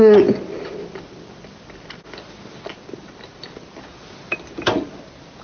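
A woman's short, pitched 'hmm' at the start, as if pondering a question, then quiet chewing with small mouth clicks, a few of them louder near the end.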